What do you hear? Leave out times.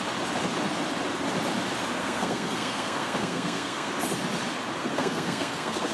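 Freight train tank cars rolling past: a steady rumble of steel wheels on the rails with a regular clickety-clack beat as the cars' wheel trucks go by.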